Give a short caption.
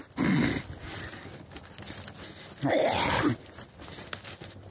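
Footsteps crunching through dry fallen leaves, with a few short louder rustles.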